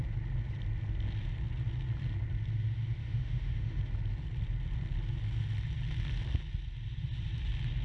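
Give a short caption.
Wind buffeting the microphone of a camera mounted on a parasail harness: a steady, loud low rumble with a hiss above it.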